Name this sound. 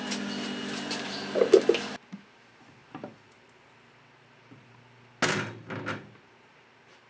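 workshop knocks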